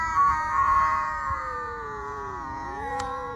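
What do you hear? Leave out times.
Two cats facing off yowling at each other, an aggressive warning yowl between rivals. Two long drawn-out wavering yowls.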